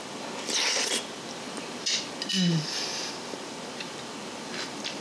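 A slurp of soup off a spoon about a second in, then a short hummed 'mm' of tasting.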